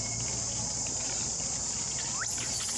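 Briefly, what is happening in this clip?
Steady high-pitched insect buzzing, with scattered light clicks and rustles.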